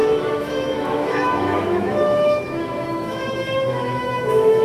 Iglesia de Santa Bárbara, Mompós, Bolívar, Colombia - Concierto en la iglesia De Santa Bárbara
Concierto de Semana Santa en la iglesia de Santa Barbara. El repertorio estuvo a cargo de la Camerata Heróica, un ensamble de jóvenes de Cartagena, Colombia.
April 2022